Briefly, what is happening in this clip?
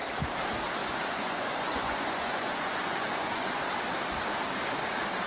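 Shallow stream running over rocks.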